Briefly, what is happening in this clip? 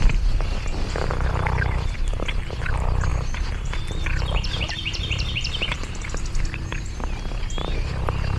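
Domestic cat purring close to the microphone, a continuous low rumble that pulses with its breathing. Birds chirp in the background in quick repeated phrases.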